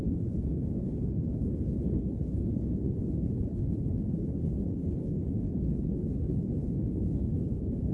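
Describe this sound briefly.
Steady "padded" white noise: white noise muffled so that the high end is cut away, leaving a deep, even rush with no hiss and no changes.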